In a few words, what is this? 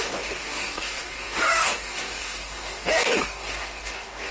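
zipper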